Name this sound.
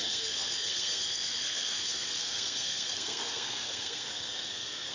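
insects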